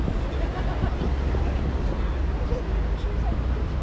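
Steady low rumble of street traffic, with a faint murmur of voices from people standing close by.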